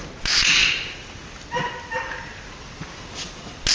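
Dog-training clicker clicked twice, about three and a half seconds apart, each a sharp double click of press and release. The clicks mark the puppy for standing with all four feet on the platform.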